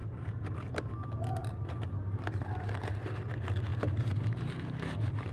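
Scissors snipping open a taped paper parcel, then crumpled paper packing crinkling and rustling as it is pulled out by hand, with sharp clicks and crackles scattered through.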